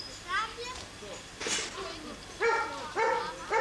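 A dog barking three times in quick succession, about half a second apart, in the second half, with people talking.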